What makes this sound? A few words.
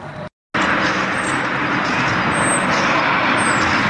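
ambient noise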